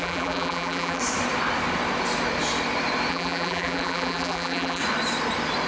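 Great Western Railway Hitachi intercity train (Class 800 family) moving past the platform: a steady rumble of wheels on rail with a steady hum at several pitches.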